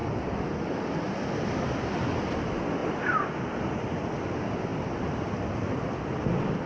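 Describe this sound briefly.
Steady rush of whitewater rapids of the Ocoee River around a paddle raft, with wind buffeting the microphone. It rises briefly louder a few times.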